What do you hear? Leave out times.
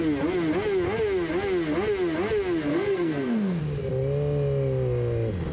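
Sport motorcycle engine revved hard in quick blips.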